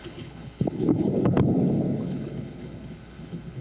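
A loud, muffled low rumble that starts suddenly about a second in, with a few sharp knocks in it, and fades away over the next two seconds.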